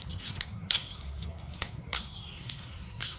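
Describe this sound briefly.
A 34 mm Teak Tuning fingerboard being popped and landed with the fingers.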